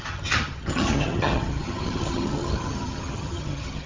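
Elevator's automatic sliding doors opening, with a few clicks as they start and a low rumble from the door operator as they travel. A brief high-pitched squeak comes about two and a half seconds in.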